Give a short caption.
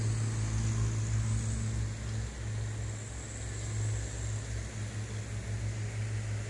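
Diesel engines of heavily loaded sugarcane trucks pulling slowly uphill: a steady low drone that fades gradually as the trucks move away.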